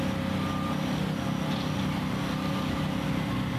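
Heavy machinery engines running in a steady low drone, with a few faint short high tones over it.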